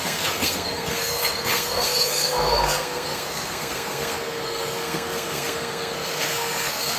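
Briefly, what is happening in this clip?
Bosch BGS21X320 bagless canister vacuum cleaner running with a steady high whine, its pitch lifting briefly a few times. Short scrapes and knocks come from the hose nozzle working over a fabric suitcase.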